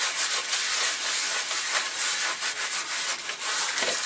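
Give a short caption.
Hot caustic soda bath fizzing and crackling, a dense hiss of fine pops, as it strips the paint from diecast model parts.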